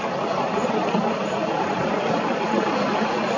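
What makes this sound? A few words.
cricket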